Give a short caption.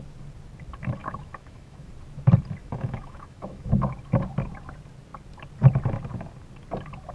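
Kayak being paddled.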